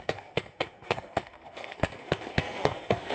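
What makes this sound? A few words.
paintball marker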